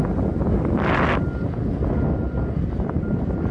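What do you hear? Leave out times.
Heavy wind buffeting the microphone over the steady drone of a small propeller airplane flying past.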